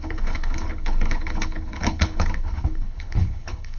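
Irregular small clicks and taps of a hand screwdriver working out the case screws of an NEC FD1165 floppy disk drive.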